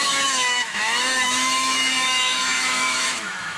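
Snowmobile engine running at high revs, easing off briefly about half a second in, then held high again before dropping near the end and cutting off suddenly.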